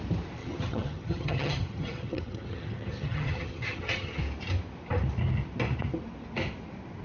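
Knife clicking and tapping against a plate while cutting peeled cucumber, a run of irregular sharp clicks with the odd short clink.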